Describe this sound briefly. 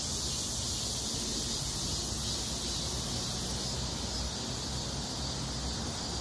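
Steady, high-pitched chorus of insects with a fine rapid pulse, continuing without a break.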